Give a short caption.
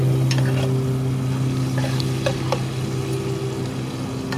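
Snails and chili frying in a pan, sizzling, while a metal spatula and spoon stir them, clinking and scraping against the pan now and then.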